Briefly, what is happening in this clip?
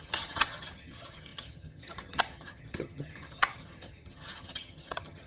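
Light handling noise of a plastic camcorder body and accessories being fitted: scattered small clicks and taps at irregular intervals, with faint rubbing in between.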